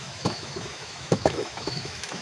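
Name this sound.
insects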